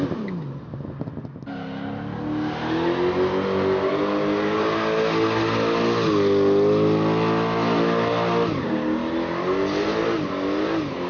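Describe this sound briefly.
A rear-wheel-drive car doing a burnout: the engine revs up and is held at high revs, dipping and rising again, while the spinning rear tyres squeal.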